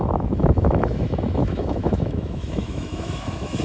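A driverless Ford Focus running hard with its throttle held open as it bounces across rough ground toward a dirt jump. Thumps and rattles come thick in the first couple of seconds, then the engine drones on more evenly.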